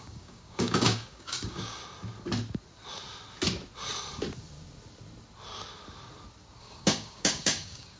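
Plastic LEGO parts knocking and clicking irregularly as the top of a large LEGO question-mark block is lifted off and its inner sections handled, with brief plastic rubbing between the knocks and a few sharp knocks near the end.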